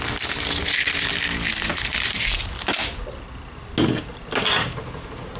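Crinkling of a small plastic hardware package being handled, then three sharp clicks of small metal pieces, a bolt and fishing swivels, set down on a tabletop.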